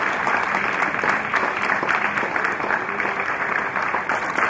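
Audience applauding steadily, many hands clapping.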